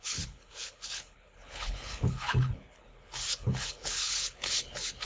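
Decorating brush stroking wet gesso onto a stretched canvas: a run of short, scratchy swishes, with a few soft low knocks as the canvas is handled.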